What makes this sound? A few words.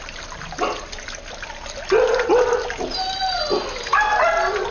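dog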